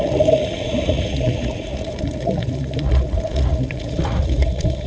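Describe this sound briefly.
Muffled underwater sound picked up through a dive camera's housing.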